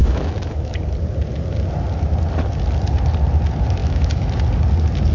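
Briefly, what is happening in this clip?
A low, steady roar of fire with scattered crackles and pops.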